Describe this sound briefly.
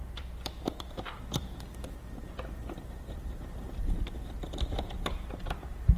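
Hand work on motorcycle throttle-body parts and cables: light clicks and taps.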